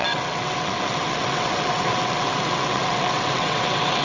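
Fire engine's diesel engine running steadily, a constant drone with a steady tone held over it. A few short high beeps sound just after the start.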